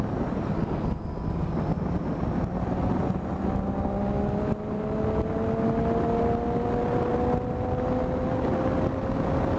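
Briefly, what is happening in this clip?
Triumph Street Triple's three-cylinder engine under way. It rises in pitch through the gears.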